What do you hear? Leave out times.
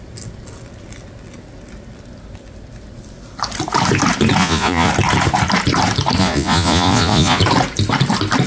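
Soapy water and thick lather from a Fabuloso and dish-soap mix, squishing and crackling with many small wet clicks.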